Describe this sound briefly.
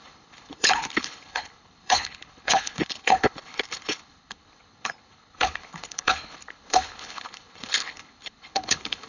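Cold Steel Viking Battle Axe chopping through a thin branch laid across a log, each blow a sharp chop into the wood.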